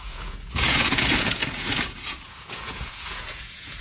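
Paper rustling as a sandwich wrapper or napkin is handled close by: a loud crinkly burst about a second in, then a few softer rustles.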